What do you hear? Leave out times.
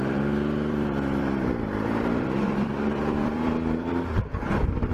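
Triumph Explorer motorcycle's three-cylinder engine pulling at low speed.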